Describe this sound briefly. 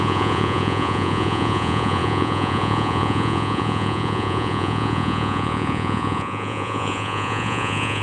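Farm tractor's diesel engine running steadily while pulling a rotavator through a flooded paddy field.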